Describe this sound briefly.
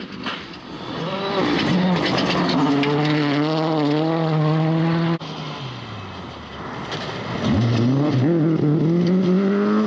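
Rally cars at full throttle on a gravel forest stage, one pass after another. The engine note climbs and drops through gear changes and lifts.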